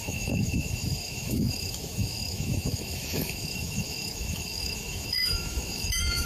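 Crickets chirping steadily in a pulsing high trill, with a few soft low knocks and, about five and six seconds in, two sharp clinks that ring briefly.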